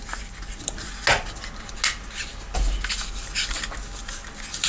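Plastic clicks and handling noise of a Hohem iSteady V2 foldable smartphone gimbal being folded up: two sharp clicks about one and two seconds in, a fainter one near the end.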